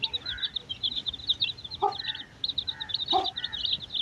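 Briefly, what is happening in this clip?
A brood of Aseel chicks peeping high and rapidly without pause, with a hen's short clucks breaking in now and then.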